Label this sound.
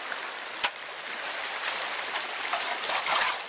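river rapid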